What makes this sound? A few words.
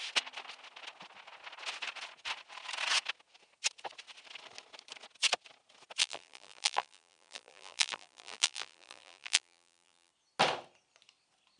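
spray gun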